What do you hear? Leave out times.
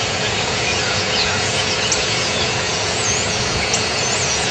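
Woodland ambience.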